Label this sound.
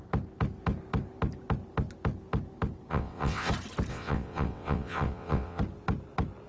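stick on boat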